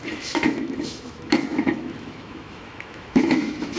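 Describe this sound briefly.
Handheld rustling and handling noise broken by a few sharp knocks.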